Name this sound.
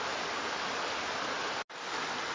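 stream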